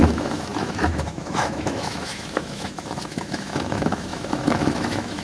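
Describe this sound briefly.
Reformed gym chalk blocks, painted orange and coated with black spray paint, crushed and crumbled in bare hands: dry crunching and crackling with a powdery rustle throughout, and a few sharper cracks as chunks break.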